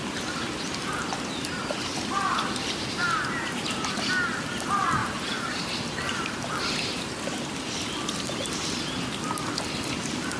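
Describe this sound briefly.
Rain falling steadily onto a puddle.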